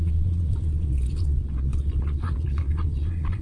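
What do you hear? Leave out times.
Close-up chewing and biting on a Wendy's Jalapeño Popper chicken sandwich, with many small crunches and wet mouth clicks, over a steady low rumble in the car.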